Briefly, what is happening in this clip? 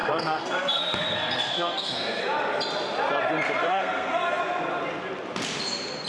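Indoor basketball game on a hardwood court: sneakers squeak in short high-pitched chirps, a basketball bounces, and players call out. It all echoes in a large gym hall.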